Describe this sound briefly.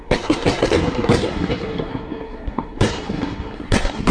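Aerial fireworks display: shells bursting in a long run of loud bangs, many in quick clusters, each trailing off before the next.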